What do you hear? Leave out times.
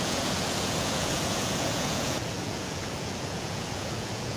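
Fast mountain stream rushing over rocks in whitewater rapids, a steady unbroken roar of water.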